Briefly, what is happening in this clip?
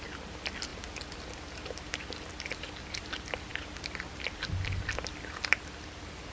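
Blue tortoiseshell cat chewing a raw boneless chicken thigh: irregular wet chewing clicks and smacks as it bites and tears at the meat.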